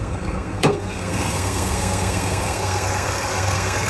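2016 Ford F-350 Super Duty's 6.2-litre V8 idling steadily, with a single sharp clunk a little under a second in as the hood is opened.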